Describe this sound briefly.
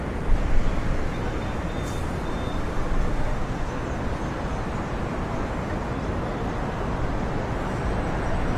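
Road traffic on a busy street: a steady rush of passing cars, swelling and easing as vehicles go by.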